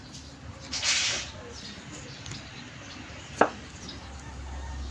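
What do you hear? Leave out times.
A few sharp clicks and light knocks as a greasy steering box is lifted and turned over in the hands.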